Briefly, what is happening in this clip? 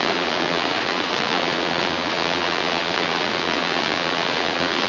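A waterfall rushing steadily as it drops down a rock cliff and cascades over boulders.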